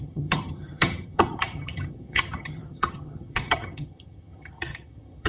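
Metal spoon clinking irregularly against the inside of a glass jar, a few clinks a second, as milk is stirred in it for kefir.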